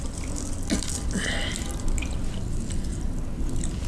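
Scattered small, wet mouth clicks and smacks from people eating finger food and sipping a drink from a mug, with a sharper click about a second in.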